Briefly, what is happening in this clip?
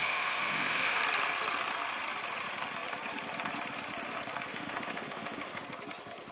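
Small vertical-crankshaft Stirling engine running at about its fastest, a fast mechanical clatter.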